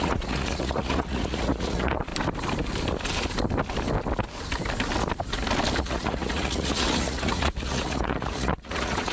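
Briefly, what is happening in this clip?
Wind rushing over the on-bike camera's microphone, mixed with the steady rumble of a Santa Cruz downhill mountain bike's knobby tyres rolling fast over a dirt forest trail.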